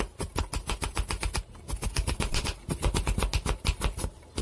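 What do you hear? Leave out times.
Steel cleaver rapidly chopping banana flower on a wooden chopping board.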